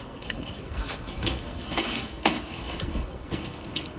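Scattered light clicks and ticks, a few a second and unevenly spaced, from metal tongs knocking on a charcoal kettle grill's wire cooking grate as chicken pieces are turned.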